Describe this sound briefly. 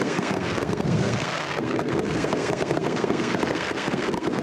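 Fireworks finale: a dense, continuous barrage of overlapping bangs and crackle with no pauses.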